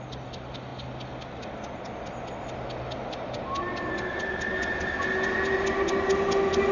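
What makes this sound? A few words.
steam train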